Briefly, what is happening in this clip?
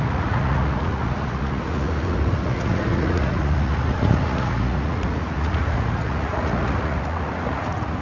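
Outdoor urban ambience.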